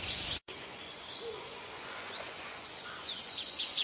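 Small birds chirping in quick, high, repeated calls and trills, breaking off for an instant about half a second in and growing busier near the end.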